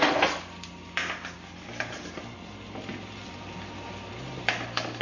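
Pot of water at a rolling boil, hissing and bubbling, with a few knocks and plops as quartered potatoes are spooned in from a mixing bowl.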